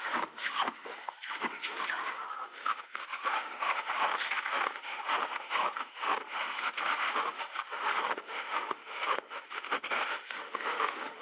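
A frost-coated chunk of refrozen mixed-berry ice crunching and cracking as it is bitten and chewed close to the microphones: a dense, continuous run of sharp cracks.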